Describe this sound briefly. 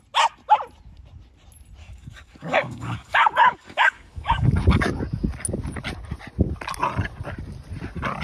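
Dogs barking during rough play.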